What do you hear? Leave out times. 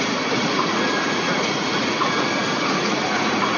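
Paper cup making machine running: a dense, steady mechanical clatter of its forming stage.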